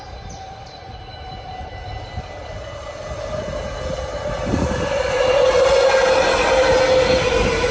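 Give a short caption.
Passenger train arriving and braking into a station platform.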